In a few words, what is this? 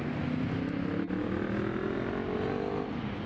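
motorcycle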